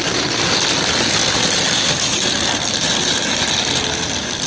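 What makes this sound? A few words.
rolling suitcase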